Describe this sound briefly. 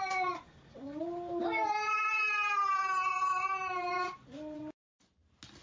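A cat yowling at another cat in a face-off: four long, drawn-out yowls with shorter wavering ones between them.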